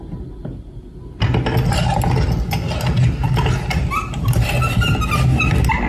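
Hand-cranked cast-iron meat grinder crushing a chocolate umbrella, a chocolate cone on a plastic stick, in its auger: dense cracking and crunching that starts about one and a half seconds in and stops suddenly near the end.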